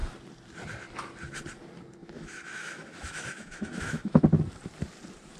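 Hands digging and rummaging through loose compost soil, a soft crumbling rustle, with a brief cluster of louder knocks and rubs close to the microphone about four seconds in.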